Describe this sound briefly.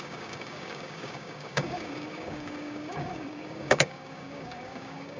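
Heavy rain hitting the car's roof and windshield, heard from inside the cabin.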